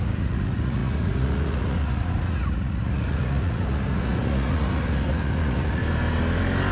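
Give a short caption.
Can-Am Outlander 1000 ATV's V-twin engine running steadily under way through mud.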